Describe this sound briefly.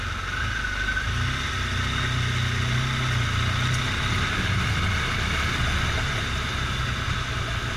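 Motorcycle engine running steadily at low speed, a continuous low rumble picked up by a camera mounted on the bike.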